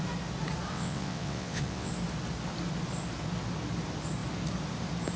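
Soft clicks and lip pops of a tobacco pipe being puffed, a few at a time. Faint high chirps repeat about once a second over a steady low hum.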